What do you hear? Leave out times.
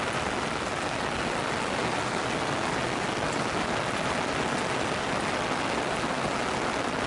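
Heavy downpour of rain hitting a paved path and the foliage around it, a dense, steady hiss.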